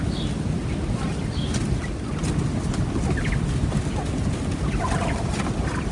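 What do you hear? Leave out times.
Quail giving soft, scattered short calls, with light clicks and rustles of their feet in wood shavings over a low background rumble.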